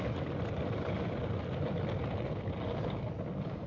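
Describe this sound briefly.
A steady low rumble with no distinct events standing out.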